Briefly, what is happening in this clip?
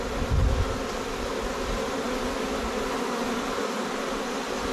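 Honey bees buzzing steadily around a hive entrance, workers fanning at the entrance, which the beekeeper takes as a sign that the swarm's queen is inside the hive.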